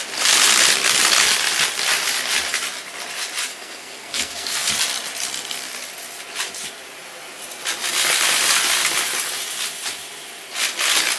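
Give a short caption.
Dyson Ball Multi Floor 2 upright vacuum running over carpet and sucking up small pieces of cardboard, with loud bursts of crunching and rattling each time it pulls in debris.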